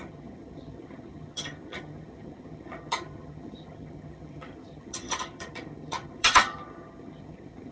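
Irregular metallic clicks and clinks of a hand wrench working a bolt loose on a minibike frame, a few scattered at first, then a quick cluster, the loudest a ringing clink about six and a half seconds in.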